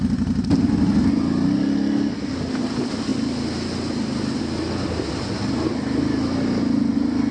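ATV engine running while riding, its pitch rising and falling with the throttle.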